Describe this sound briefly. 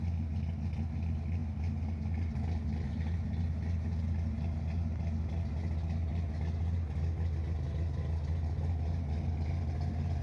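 Chevrolet Nova SS engine idling with a steady, deep, loud note as the car creeps up a loading ramp under light throttle.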